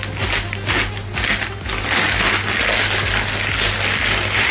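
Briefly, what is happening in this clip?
White plastic packaging sleeve crinkling and rustling as a soundbar section is handled and slid out of it, with irregular crackles throughout.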